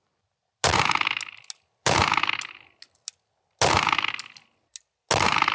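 Four pistol shots from a 2011-style double-stack pistol, fired at a slow, uneven pace about one to two seconds apart. Each shot rings out briefly, and short light metallic ticks follow most of them.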